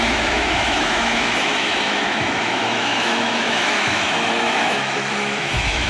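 Harrier jump jet's Pegasus turbofan running as it hovers: a loud, steady jet roar.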